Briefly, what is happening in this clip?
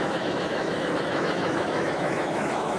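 Heat gun blowing steadily over a freshly coated epoxy surface, warming the wet epoxy and pigment so the colour will move.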